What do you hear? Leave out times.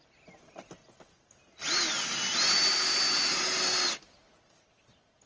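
DeWalt cordless drill driving screws into a composite trim board.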